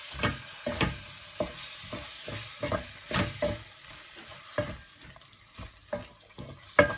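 A wooden spoon stirring thick tomato purée into frying onion and spice masala in a stainless steel pot. It makes irregular scrapes and knocks against the pan about once or twice a second over a steady sizzle.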